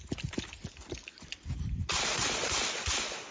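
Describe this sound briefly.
Quick running footsteps thud on grass and dirt.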